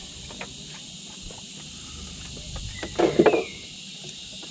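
Steady high buzzing of insects in the background, with a short loud noise a little after three seconds in.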